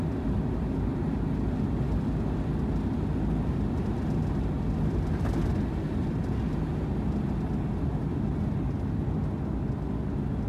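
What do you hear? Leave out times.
Steady low rumble of a moving car's engine and tyres, heard from inside the cabin.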